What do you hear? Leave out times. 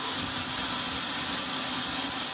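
Vertical band sawmill running steadily as its blade rips lengthwise through a large timber, with a steady high whine over the noise of the cut.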